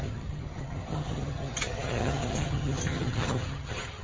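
Inside a hotel elevator cabin during the ride: a faint low hum with a few soft clicks.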